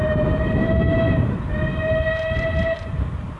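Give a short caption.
Steam whistle of a Bulleid Battle of Britain class Pacific locomotive, sounded in two blasts.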